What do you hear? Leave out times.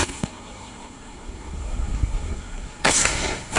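Sharp snaps of a rubber-powered spear gun (tiksay) being fired at fish in the water.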